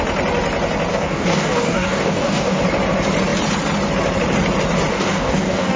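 Mahindra Jivo 245 DI 4WD tractor's two-cylinder diesel engine running steadily as the tractor drives along, heard close up from the driver's seat.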